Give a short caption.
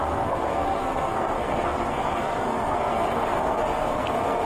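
Hoover A8506 washer-dryer filling with water for a cotton rinse: a steady rush of incoming water.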